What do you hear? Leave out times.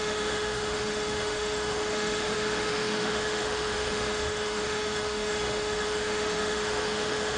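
Onboard sound of an AXN Floater-Jet RC plane's electric motor and propeller in flight: a steady whine over a hiss of rushing air.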